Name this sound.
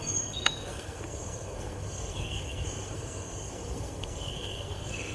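songbird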